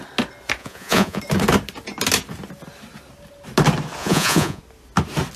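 Clear plastic storage tubs being pulled out, handled and pushed back onto shelving: a string of hollow plastic thunks and knocks with short scraping clatters, heaviest about three and a half to four and a half seconds in.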